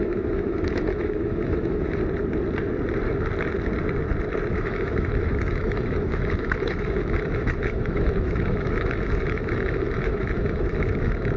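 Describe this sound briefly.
Brompton folding bicycle ridden fast on tarmac, heard through its onboard camera: wind rushing over the microphone with a steady tyre-and-road rumble and occasional small clicks and rattles.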